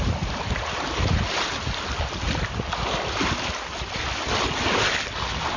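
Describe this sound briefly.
Water rushing and splashing along the hull of a Hunter 23.5 sailboat moving fast through chop, with wind buffeting the microphone.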